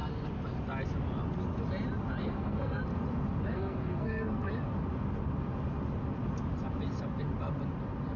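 Steady road and engine noise inside a moving car's cabin at highway speed, with faint voices in the first half.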